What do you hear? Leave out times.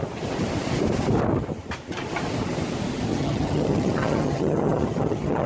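Strong gusting wind of a bomb cyclone, rising and falling in surges, with wind buffeting the phone's microphone in a few sharp blasts.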